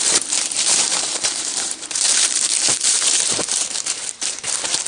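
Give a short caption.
Thin clear plastic oven roasting bag crinkling and rustling in the hands as it is spread and wrapped over a motorcycle seat's foam, in irregular bursts.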